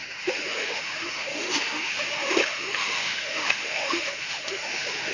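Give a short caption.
Steady rushing of a flowing stream, with a few light clicks from close handling.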